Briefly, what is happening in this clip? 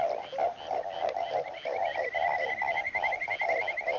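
A dense chorus of calling animals, continuous and pulsing.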